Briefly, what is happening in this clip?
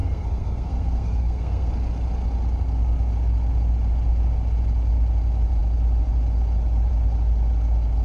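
Turbocharged flat-four engine of a 1995 Subaru Impreza WRX running, heard from inside the cabin, with a steady whine over the low engine hum.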